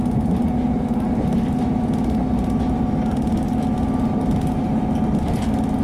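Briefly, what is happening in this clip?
Inside a Class 158 diesel multiple unit on the move: the steady drone of its underfloor diesel engine mixed with wheel and rail noise.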